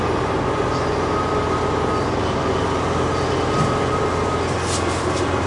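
Steady machine hum and hiss of running workshop equipment, with a few faint light clicks a little over four and a half seconds in as metal tweezers work at the watch's internals.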